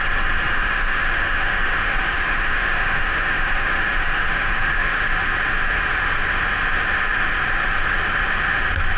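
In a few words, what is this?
camera handling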